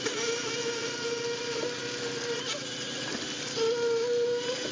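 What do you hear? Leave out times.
Concrete-pour machinery running steadily: a truck-mounted concrete pump and a concrete vibrator.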